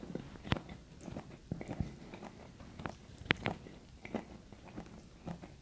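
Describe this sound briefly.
Close-miked eating sounds of a man chewing and biting seafood boil dipped in butter sauce, with many irregular sharp clicks.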